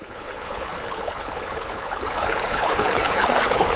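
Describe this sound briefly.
Running, splashing water with a fine, crackly texture.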